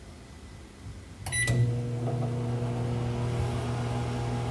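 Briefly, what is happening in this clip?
Microwave oven starting up.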